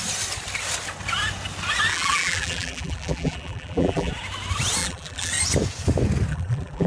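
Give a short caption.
Radio-controlled truck's motor whining, rising and falling in pitch again and again as the truck speeds up and slows, with bursts of noise from its tyres on the wet road.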